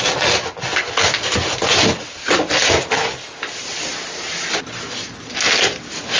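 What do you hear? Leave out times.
Cardboard packaging being worked off a shrink-wrapped glass aquarium: irregular bursts of cardboard scraping, rubbing and sliding, with occasional sharp knocks.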